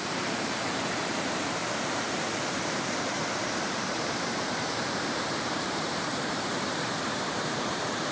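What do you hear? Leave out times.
Whitewater rushing down a rocky cascade.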